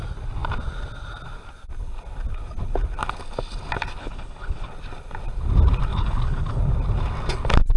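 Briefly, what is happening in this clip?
Rumbling, clattering handling noise from a chest-mounted action camera jostled as its wearer moves.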